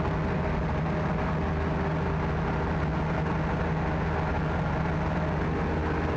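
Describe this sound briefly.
Sherp ATV's diesel engine running steadily under load while driving through mud and water, heard from inside the cab.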